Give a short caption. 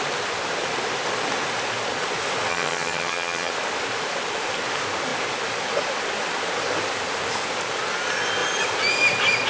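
River water rushing steadily.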